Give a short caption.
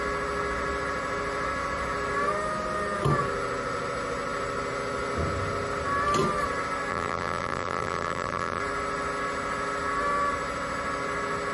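Hydraulic pump of an RC model Komatsu PC360 excavator running with a steady whine, its pitch dipping briefly several times as the arm and bucket move under load.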